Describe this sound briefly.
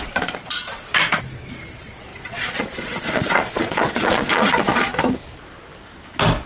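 Hatchet strokes on sticks held against a wooden chopping block, cutting points onto them to make stakes.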